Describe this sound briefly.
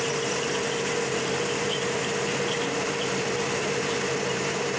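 Steady drone of a running motor at a septic tank repair.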